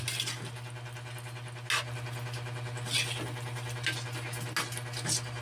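Spatula scraping and knocking against a metal wok while stirring chicken and pineapple chunks in simmering liquid, several short scrapes at uneven intervals over a steady low hum.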